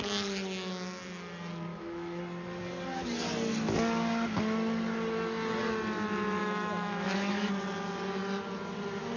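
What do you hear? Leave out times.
A field of dirt-track race cars running on the oval, their engines revving up and down.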